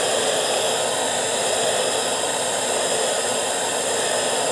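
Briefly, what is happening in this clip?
Bissell 3-in-1 corded stick vacuum running steadily, a constant rush of air with a high motor whine, as its floor nozzle is pushed back and forth over a shag rug.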